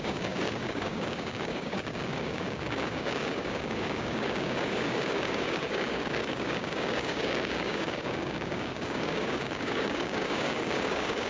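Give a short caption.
Steady rush of wind buffeting the microphone on a motorcycle riding at road speed, with the bike's running noise underneath.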